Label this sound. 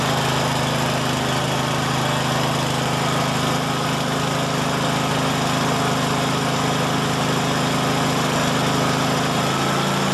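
lawn mower engine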